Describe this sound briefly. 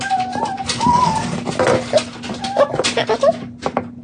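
Rotary cutter rolling through layered tulle against a steel ruler on a cutting mat, with the tulle and ruler handled between strokes: a run of clicks and light rustles.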